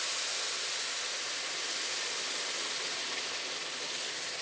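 Hot water poured from a kettle into a hot pot of browned chicken, hissing and sizzling in a loud, steady rush as it steams. The hiss eases off near the end.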